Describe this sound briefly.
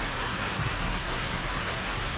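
Heavy hurricane rain falling steadily, an even, unbroken hiss of rain on grass, roofs and yard objects.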